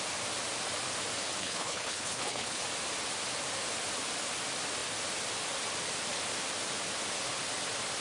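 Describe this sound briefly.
Steady rush of flowing river water.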